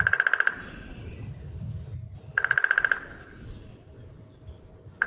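Downy woodpecker drumming: three short, even rolls of rapid beak strikes on wood, each lasting just over half a second, the last near the end.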